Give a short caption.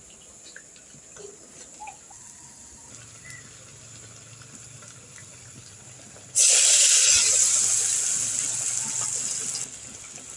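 Raw falafel going into a wok of hot oil.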